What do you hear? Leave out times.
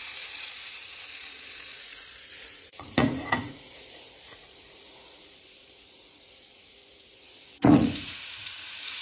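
Marinated chicken skewers sizzling in a hot ridged grill pan.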